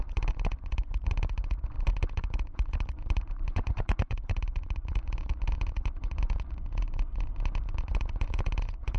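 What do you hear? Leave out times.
Bicycle rolling fast over a gravel road: continuous rattling and tyre crunch from the bike on the rough surface, under heavy wind rumble on the microphone of a camera riding along with it.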